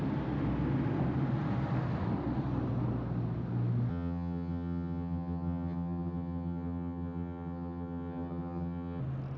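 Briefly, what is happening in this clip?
Street traffic: a vehicle engine humming steadily.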